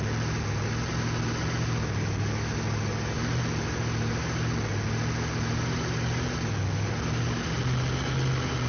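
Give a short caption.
Supercharged V-drive boat engine running hard at speed.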